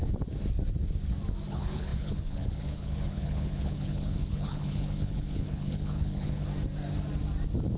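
Engine of a junk-style tour boat running with a steady low drone as the boat passes close by, over a low rumble of wind on the microphone.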